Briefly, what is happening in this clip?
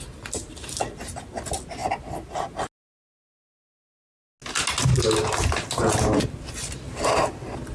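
Baking parchment crinkling and rustling as a baked rice cake is handled, a knife cutting down through the cake, and the cake being torn apart by hand.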